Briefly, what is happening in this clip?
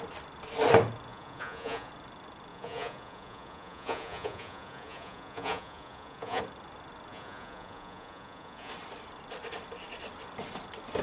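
A sheet of cardboard being handled against a steel column and traced round with a pencil to mark out a template: irregular scrapes and rustles, with short scratching strokes.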